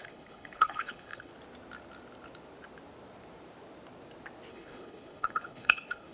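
Engine coolant poured from a jug through a plastic funnel into the coolant overflow tank: a faint pour with scattered short drips and clicks, bunched near the start and again near the end.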